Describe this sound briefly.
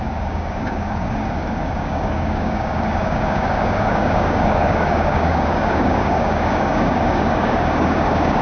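BR Class 45 'Peak' diesel locomotive 45132, its Sulzer 12LDA28-B twin-bank engine running as it draws slowly alongside.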